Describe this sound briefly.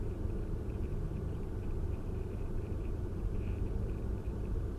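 Steady low engine and road rumble of a car driving, as picked up by a dash camera.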